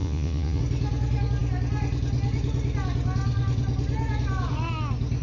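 Motorcycle engine running steadily with a fast, even low pulse.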